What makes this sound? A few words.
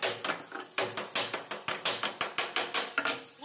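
hammer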